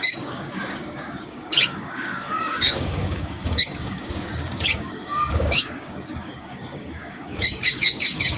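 Cockatiels chirping: short, sharp calls about once a second, then a quick run of five chirps near the end.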